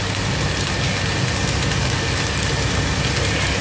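Stir-fried egg noodles sizzling steadily in a hot wok.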